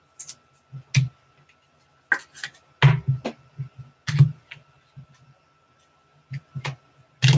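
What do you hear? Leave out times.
Scattered taps and knocks of trading-card packs being handled on a table.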